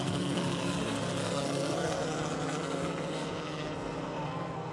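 Four-stroke Moki radial engines of large-scale RC AT-6 Texan models flying overhead: a steady propeller drone that is loudest in the first couple of seconds and eases off slightly toward the end.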